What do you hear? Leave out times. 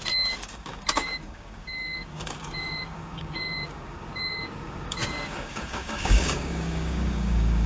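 Clicks and knocks of the car's door and cabin being handled.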